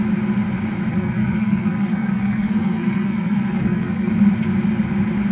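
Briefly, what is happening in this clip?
Steady cockpit noise of a Gulfstream G550 business jet in flight: rushing airflow with a constant low hum.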